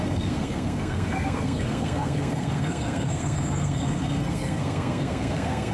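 Steady road-traffic noise at a busy junction: cars, scooters and concrete-mixer trucks running, with a low engine hum throughout, as a supercapacitor tram rolls past below.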